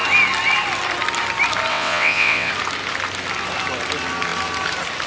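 Race spectators shouting and clapping, with several short, high-pitched yells that rise and fall in the first half over a steady noise of the crowd.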